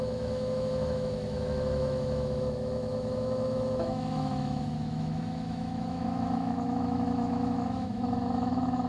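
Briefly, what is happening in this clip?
Quadcopter's electric motors and propellers whining steadily, heard close up from the camera mounted on the drone.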